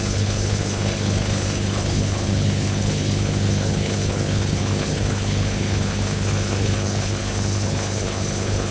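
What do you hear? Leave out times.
Steady electrical mains hum with a layer of hiss, unchanging throughout: the empty sound track of a silent archival film transfer.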